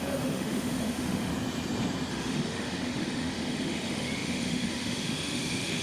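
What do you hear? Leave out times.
A passenger train rolling past close by along a station platform, its wheels and coaches making a steady rolling rumble.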